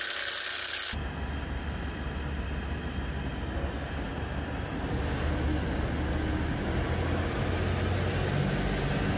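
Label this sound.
tractor engine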